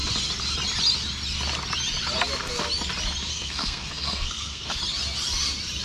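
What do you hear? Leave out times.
Outdoor ambience of many small bird chirps over a steady low rumble.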